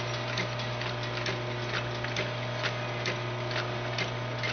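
Glaco industrial walking-foot sewing machine stitching leather slowly, eased along at the handwheel: a sharp mechanical click at each stitch, about two a second, over the steady hum of its motor.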